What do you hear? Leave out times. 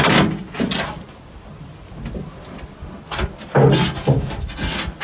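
Gear being shifted around inside an aluminum canoe: irregular clunks and scraping against the metal hull, in four short spells with quiet gaps between.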